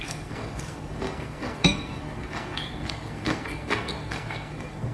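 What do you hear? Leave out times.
Close-up mouth sounds of someone eating a soft dumpling: wet chewing with many small clicks and smacks.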